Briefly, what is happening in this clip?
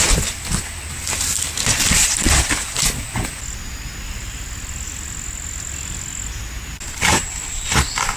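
A metal shovel chopping into stony soil: irregular sharp strikes of the blade on earth and stones.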